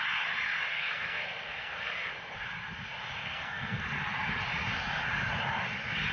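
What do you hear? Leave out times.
Gulfstream G550 business jet's twin Rolls-Royce BR710 turbofans running at taxi power as the jet turns and rolls slowly: a steady jet whine and hiss over a low rumble.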